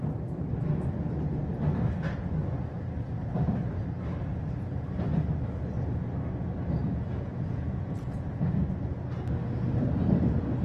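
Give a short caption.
Running noise of a 12-series passenger coach on the move.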